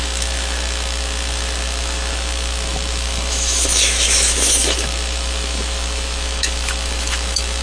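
A person slurping jjajang noodles for about a second and a half, roughly three and a half seconds in, over a steady low hum. A few light clicks follow near the end.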